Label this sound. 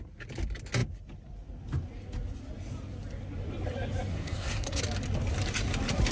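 car door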